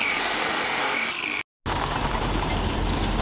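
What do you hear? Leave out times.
An abrasive cut-off saw cutting leaf-spring steel.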